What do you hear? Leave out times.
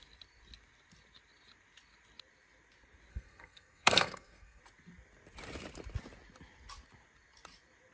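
Die-cast toy cars clattering against each other and a plastic bowl as they are handled and dropped in: a handful of sharp clacks and a few longer rattles, spread out with gaps between them.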